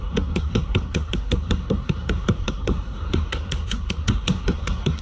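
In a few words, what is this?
tapping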